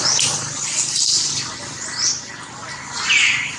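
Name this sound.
bird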